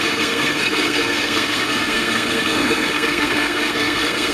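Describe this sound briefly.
Cordless DeWalt drill running steadily with a worn hole saw grinding into a sheet of glass.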